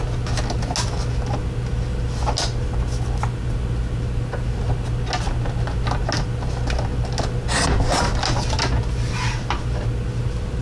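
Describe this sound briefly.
Paper trimmer cutting cardstock.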